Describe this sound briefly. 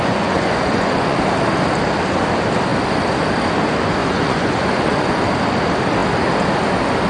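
Steady outdoor background noise: an even hiss with no bird calls or other distinct sounds.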